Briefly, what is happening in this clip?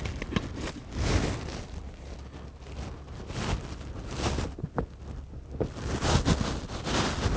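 Footsteps shuffling in dry fallen leaves, an irregular on-and-off crunching and rustling with a few sharper crackles.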